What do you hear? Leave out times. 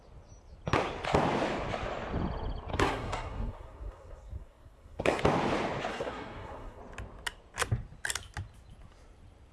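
Rifle shots at a shooting range.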